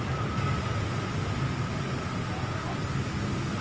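Outdoor crowd ambience: indistinct chatter of many people over a steady low rumble.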